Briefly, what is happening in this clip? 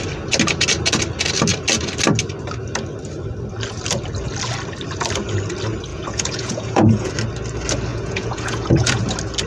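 Water sloshing against the hull of a small boat, with many sharp clicks and knocks from handling the handline and catch.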